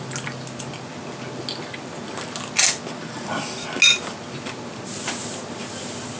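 A metal fork clinks twice against a ceramic bowl, about two and a half and three and a half seconds in, the second clink ringing briefly, over quiet chewing.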